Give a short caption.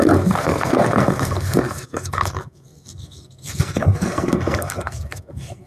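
Hands scraping, rubbing and crumbling soft, powder-dusted chalk-like blocks, a dry crunchy grating sound that comes in several runs with short pauses between them.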